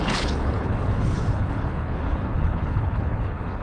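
A small bass splashing into shallow creek water as it is tossed back, near the start, followed by a steady low rumble.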